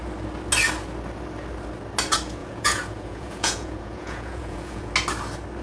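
A metal utensil clinking against cookware about seven times, in uneven single and double knocks, as the noodles are stirred. A faint steady hum runs underneath.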